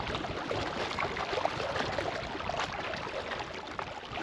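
Small waves lapping and splashing against the rocks of a riprap lakeshore, a steady wash of water full of small irregular splashes.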